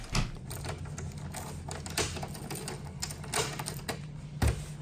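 Several sharp clicks and knocks at irregular intervals over a steady low hum.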